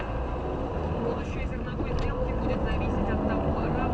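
Car engine and road noise heard from inside the cabin as the car gathers speed from walking pace, a steady low rumble, with faint radio talk underneath.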